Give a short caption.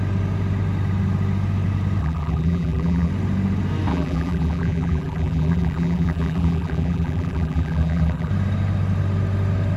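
Bobcat 323 mini excavator's diesel engine running steadily while the boom, bucket and swing are worked.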